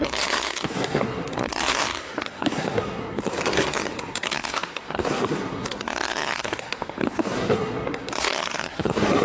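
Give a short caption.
Pyrofactory "Champagne" firework battery firing.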